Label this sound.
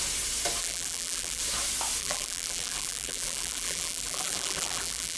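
frying food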